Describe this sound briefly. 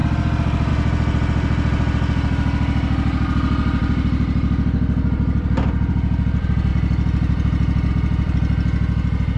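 Honda 16.5 hp twin engine of a Craftsman DLT3000 lawn tractor catching just after cranking and running steadily on its test run.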